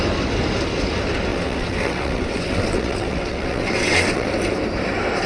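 A passing train's rolling noise carrying on and easing off, with a few short metallic clanks and squeaks; the sharpest comes about four seconds in.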